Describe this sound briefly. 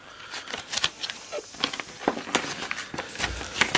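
A paper poster being unfolded and handled.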